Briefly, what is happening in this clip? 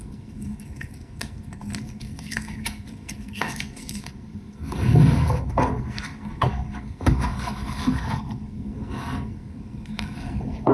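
Hands handling a watch with a metal mesh bracelet and its paper tag, and fitting it onto its cushion in a presentation box.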